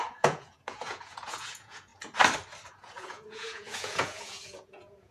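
A paperboard carton is opened and a bottle is pulled out of it: rustling, crinkling and scraping of the cardboard, with several sharp crackles, the loudest about half a second and two seconds in.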